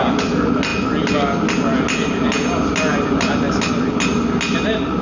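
Hand hammer striking a glowing-hot iron bar on a steel anvil in a steady rhythm of about two to three blows a second, each blow ringing briefly, as the bar is drawn out to a tapered point.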